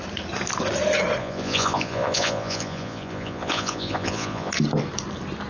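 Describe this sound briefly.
Close-up wet biting and chewing as a person eats meat off a chicken leg piece by hand, with irregular sharp mouth clicks and smacks.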